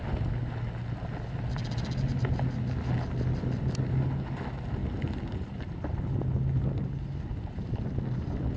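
Off-road SUV engine running steadily with a low hum, under heavy wind buffeting on the microphone, with a few faint clicks.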